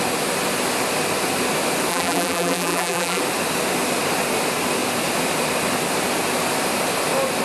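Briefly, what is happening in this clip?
Large multi-cylinder stationary diesel engine running at a steady speed close by, a loud, even noise that never changes.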